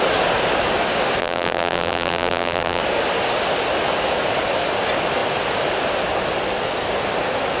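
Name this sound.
wind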